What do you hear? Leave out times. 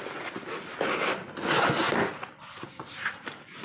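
A cardboard mailer being cut open with scissors and its flaps torn and folded back by hand: irregular rustling, crinkling and tearing of cardboard packaging, with a few sharper crackles.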